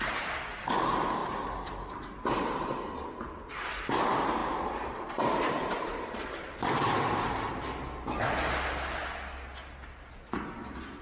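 Tennis rally: rackets striking a tennis ball back and forth, a sharp pop about every one and a half seconds, each hit followed by a long echo in a large hall.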